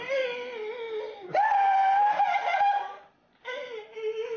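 A young man wailing in exaggerated mock grief: three long, wavering cries, each held for over a second, the middle one the loudest.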